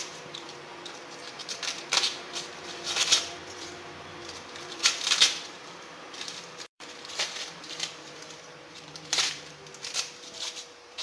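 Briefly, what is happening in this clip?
Tough outer leaves of a globe artichoke snapped off by hand one at a time.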